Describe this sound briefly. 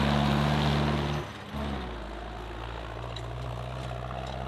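Racing tractor's diesel engine working hard on a hill climb.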